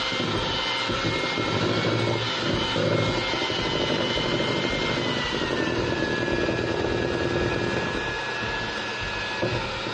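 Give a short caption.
Electric hand mixer running steadily, its beaters whipping butter and powdered sugar into buttercream in a stainless steel bowl.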